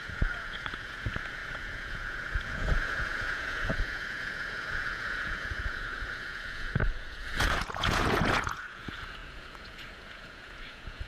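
Steady rush of water, with scattered knocks and a louder surge of water noise lasting about a second, some seven and a half seconds in.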